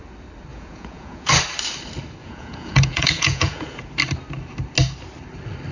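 A single shot from a Rapid Air Weapons .25 calibre air rifle about one and a half seconds in, followed over the next few seconds by a quick run of sharp clicks and two further single clicks.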